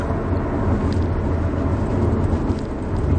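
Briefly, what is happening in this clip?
Car cabin sound: a steady engine hum with a few held tones.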